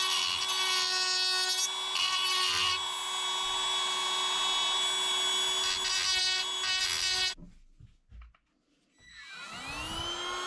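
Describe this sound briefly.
A small high-speed electric power tool runs with a steady whine and a shifting rasp as it works against material.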